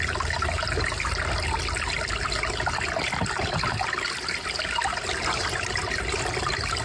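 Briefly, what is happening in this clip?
Shallow, slow-moving creek trickling and babbling over rocks in a steady, even flow.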